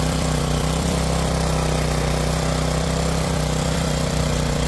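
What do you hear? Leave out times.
Pubert Nano mini tiller's small petrol engine running steadily under load as its rotating tines churn through dry, stony soil.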